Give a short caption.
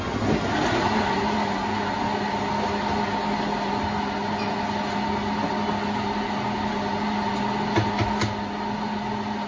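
Espresso machine steam wand steaming milk in a jug.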